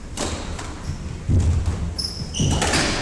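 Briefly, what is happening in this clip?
Squash rally.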